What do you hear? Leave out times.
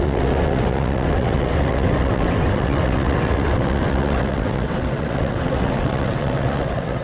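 Burlington EMD E5 diesel locomotive and stainless-steel Zephyr passenger cars rolling past, engines running and wheels rumbling on the rails, growing slowly fainter as the train draws away.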